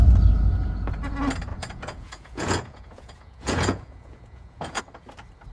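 A loud bang with a deep boom and faint ringing that dies away over about a second and a half, followed by four softer scuffing steps about a second apart.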